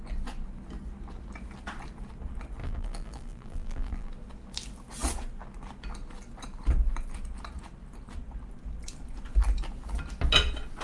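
Close-up chewing of a mouthful of food, with chopsticks clicking and scraping on a plate in many small sharp taps and a few louder bursts of noise.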